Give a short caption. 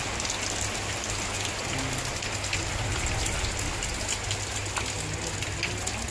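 Steady rain falling on wet ground and puddles, with many sharp drops splashing through it.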